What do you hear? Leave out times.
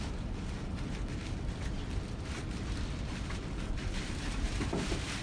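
Clear plastic wrapping rustling and crinkling as a boxed moving-head light fixture is pulled out of its cardboard box and handled.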